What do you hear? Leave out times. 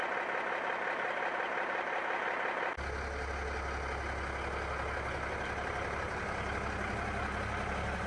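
1979 Peterbilt 359's Cummins Big Cam 4 straight-six diesel idling steadily.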